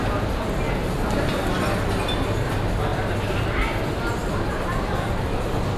aternoon in the shopping mall, different spoken languages, people on the central moving staircase, dense acoustic
soundmap nrw social ambiences/ listen to the people - in & outdoor nearfield recordings